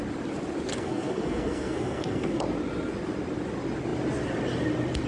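Steady low rumble of metro station platform noise, with a few sharp clicks near the end.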